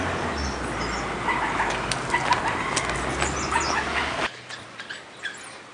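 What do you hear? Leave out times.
Small birds chirping now and then over a low steady hum, with a few faint clicks.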